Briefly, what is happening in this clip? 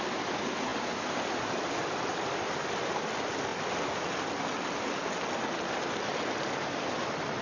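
Fast-flowing mountain creek rushing over rocks and rubble in a steady, loud roar.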